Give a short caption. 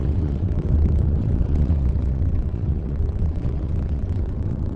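Heavy construction vehicle's engine running steadily, a low rumble.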